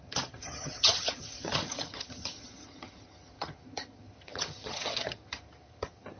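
Crinkling, rustling handling noise with scattered sharp clicks, in two spells, from gloved hands and plastic being moved around the paint spinner as it is brought to a stop.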